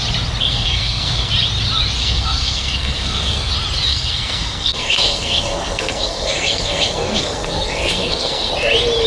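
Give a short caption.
Many small birds chirping and twittering together.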